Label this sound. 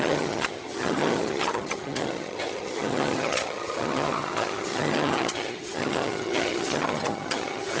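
punch press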